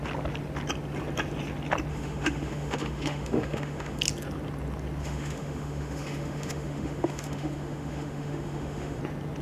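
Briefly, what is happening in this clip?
Close-miked chewing of thick charcoal-dough pizza crust, with many small crunches and wet mouth clicks scattered throughout, over a steady low hum.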